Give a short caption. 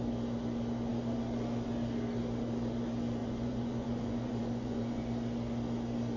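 A steady low hum with one constant pitch, unchanging throughout.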